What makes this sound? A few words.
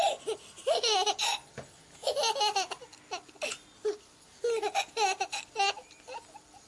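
baby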